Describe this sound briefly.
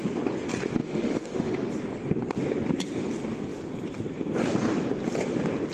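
Many firecrackers and fireworks bursting at once, a dense, continuous popping and crackling with no gaps.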